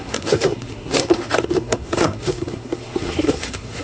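Rustling and crinkling of a Miele vacuum dust bag being unfolded by hand and pushed into the canister's bag holder, a quick run of irregular crackles.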